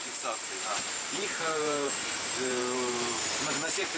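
Steady rushing, machine-like noise with a thin high whine, and a voice speaking a few drawn-out syllables in the middle.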